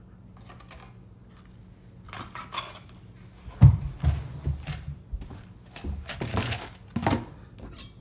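Things being handled and packed away: an irregular clatter of clicks, knocks and rustling, with a dull thump about three and a half seconds in as the loudest sound.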